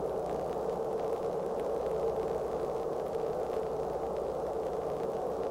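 Tugboat engine running with a steady, unchanging drone and hiss, a constant hum under it.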